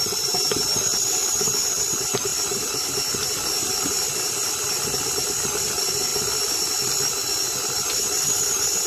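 KitchenAid Artisan stand mixer running steadily with a high whine, its beater creaming butter and sugar in a metal bowl.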